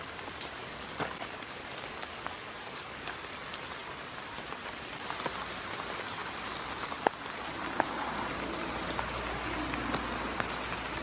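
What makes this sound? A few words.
rain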